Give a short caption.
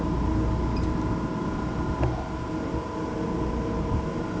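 Steady drone and hum of a tanker's engine-room machinery with its marine diesel generators running, heard inside the engine control room, with a steady whine over a low rumble.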